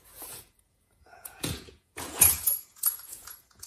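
Handling noises from a small hand tool being picked up and worked: a knock about one and a half seconds in, then a few short rattling, scraping clatters.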